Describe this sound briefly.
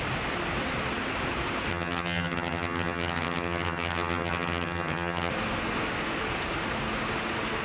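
Small waterfall running steadily over rock ledges into a stream.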